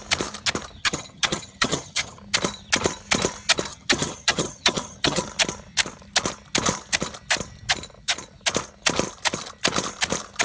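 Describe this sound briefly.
Wooden pestle pounding crabs in a wooden mortar, crushing the shells.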